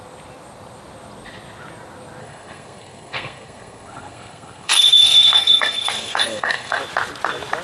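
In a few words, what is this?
disc golf basket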